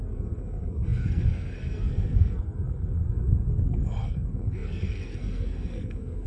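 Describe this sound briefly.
Low, fluctuating wind rumble on the microphone, with short bursts of rustling and handling noise as a fishing rod and spinning reel are gripped and adjusted.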